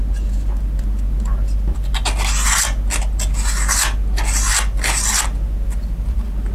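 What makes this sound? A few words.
sandpaper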